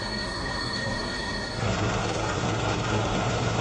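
Steady helicopter engine and rotor noise as heard from aboard, a continuous low hum with a few steady whining tones. The sound changes abruptly about two seconds in, where one aerial clip is cut to the next.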